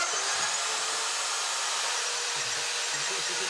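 Corded electric drill switched on and running continuously at full speed: a loud, steady whirring hiss that starts suddenly.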